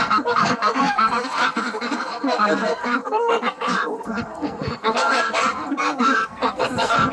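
A mixed flock of domestic ducks, geese and chickens crowding at feed: a steady din of overlapping quacks and goose honks, with many quick clicks of bills pecking at the ground.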